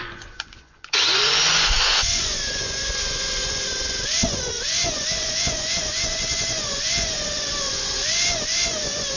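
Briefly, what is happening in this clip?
Angle grinder with a flap disc spinning up and grinding a rusty steel hammer head, its whine dipping and recovering as the disc bites, in a few separate runs broken by abrupt cuts.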